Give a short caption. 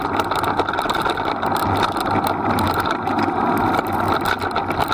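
Steady wind buffeting on the microphone, together with the rolling rumble of a dog-pulled rig travelling fast over a leaf-covered dirt trail.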